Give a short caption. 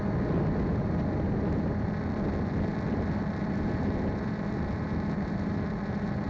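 Drone's electric motors and propellers running steadily, heard loud and close from a camera carried on the drone itself.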